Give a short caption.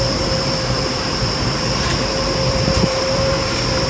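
Sydney Trains Waratah electric suburban train at the platform, giving a steady electrical hum with a thin high whine over a low rumble.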